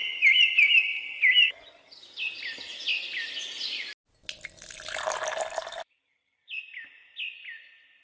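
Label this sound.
bird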